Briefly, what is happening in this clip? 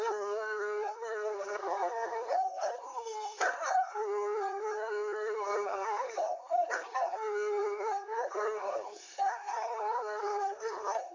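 An eight-month-old dog howling, one long drawn-out howl after another with short breaks between them, the later howls wavering up and down in pitch. By the owner's account it is howling out of boredom.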